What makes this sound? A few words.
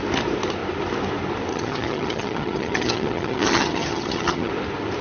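plastic bag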